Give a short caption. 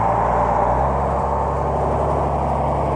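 Heavy truck's diesel engine idling steadily.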